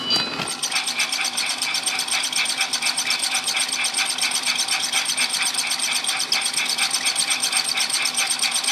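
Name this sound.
toy train motor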